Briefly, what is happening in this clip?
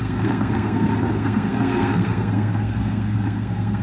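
Excavator's diesel engine running steadily, with a few sharp knocks.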